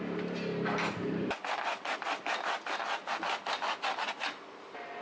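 Quick metallic clicking and rasping, about five a second for some three seconds, as a spanner works the bolt of a small cable clamp on a steel bicycle frame. It follows a steady low hum that cuts off about one and a half seconds in.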